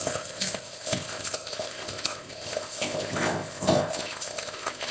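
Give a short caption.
Hand squeezing and swirling lumps of jaggery in water in a stainless-steel bowl, the water sloshing and splashing as the jaggery dissolves.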